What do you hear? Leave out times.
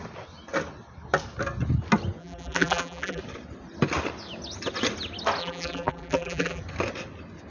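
Metal shovel scraping and knocking against dry, stony soil: an irregular series of sharp clicks and scrapes.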